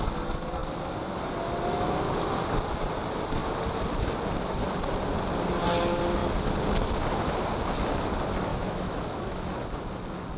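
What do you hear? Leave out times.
Mazda MX5 race car's four-cylinder engine at racing speed, revving up and down through the gears, heard under heavy wind rush on the microphone.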